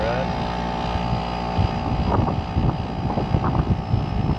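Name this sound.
condenser unit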